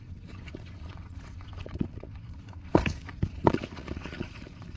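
Small live fish, tilapia and gourami among them, flapping and dropping into a plastic basin as a netting fish trap is shaken out over it. Scattered light taps and slaps, with two louder thumps about three and three and a half seconds in.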